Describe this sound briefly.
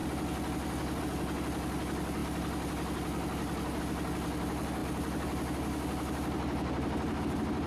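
Sawmill machinery running steadily, a constant even engine hum that does not change in pitch.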